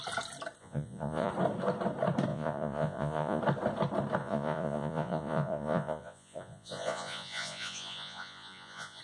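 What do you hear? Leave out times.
Water pouring into a plastic pitcher part-filled with horchata and splashing into the liquid.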